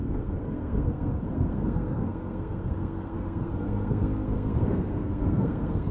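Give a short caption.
Wind rushing over the camera and motorcycle engine and road noise while riding along at speed.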